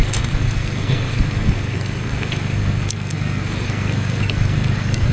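A steady low rumble with scattered small clicks and wet splashes as hands pick fish and shrimp out of shallow water.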